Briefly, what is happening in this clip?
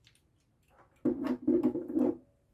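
A plastic push button with its contact block and attached wires being handled on a desk: scattered faint clicks and rustles.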